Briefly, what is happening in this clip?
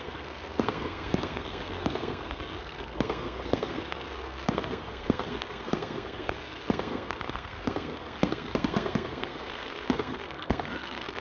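Royal Fireworks 'Golden Power' fireworks cake firing shot after shot.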